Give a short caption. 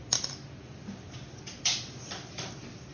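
Small hard plastic pieces being handled and knocked together: a handful of sharp clicks and clinks.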